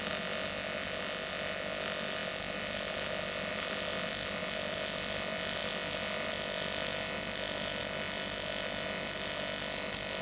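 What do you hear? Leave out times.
TIG welding arc on 6061 aluminum tubing.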